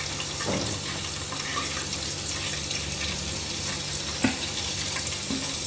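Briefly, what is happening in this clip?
Oil sizzling steadily in an electric rice cooker's inner pot used as a frying pan, a gentle sizzle on the cooker's lower heat, with a few small clicks and knocks as ingredients go in.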